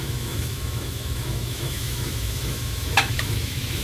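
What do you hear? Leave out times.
Food sizzling and frying in oil in a pan over a gas burner: vegetables being sautéed.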